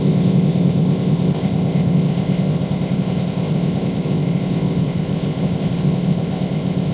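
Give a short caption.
Steady engine running on a jet fighter flight line, with a strong low hum.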